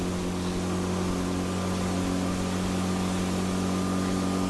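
Small outboard motor pushing a 13-foot skiff on plane, running at a steady speed. It makes one constant engine note over a steady hiss of wind and water.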